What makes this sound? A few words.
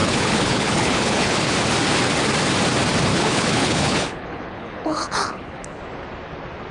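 rain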